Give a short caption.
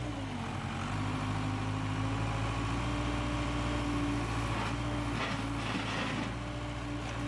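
Case four-cylinder turbo diesel engine of a 1987 Case 580K backhoe running steadily while the backhoe boom and bucket are worked.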